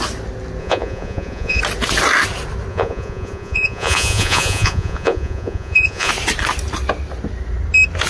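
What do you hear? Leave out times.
Handheld paint thickness gauge giving short high beeps at irregular intervals as its probe is pressed against the car's painted body panels. Sharp clicks and knocks of handling come in between, over a steady low rumble.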